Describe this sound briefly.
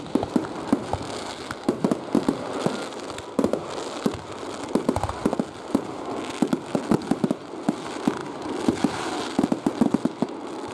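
An aerial fireworks display going off in a rapid, unbroken barrage of sharp bangs and crackling as shells burst and trails rise.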